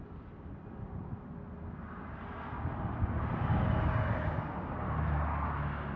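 A motor vehicle's engine passing nearby, rising in level to a peak about three and a half seconds in and then easing off.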